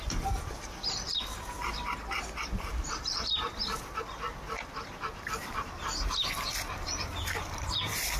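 Rottweilers in a wire-mesh kennel giving short, high whimpers now and then, with a single sharp click about five seconds in.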